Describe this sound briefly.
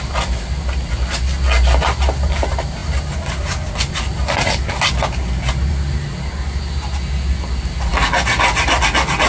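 A Maltese dog's claws being filed by hand with a nail file.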